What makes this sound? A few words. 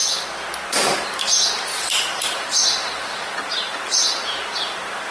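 bird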